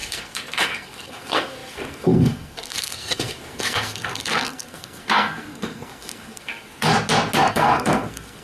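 Metal frame and legs of an IKEA FREDDE desk being handled and fitted during flat-pack assembly: scattered clicks and knocks, a dull thump about two seconds in, and a quick run of clicks near the end.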